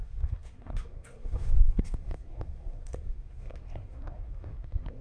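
Scattered light clicks and taps of wooden ice-cream sticks being handled, with one heavier thump about one and a half seconds in.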